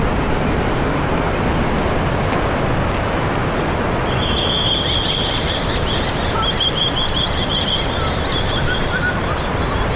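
Steady rushing of wind and surf. From about four and a half seconds in, a bird calls in quick runs of short, high repeated notes.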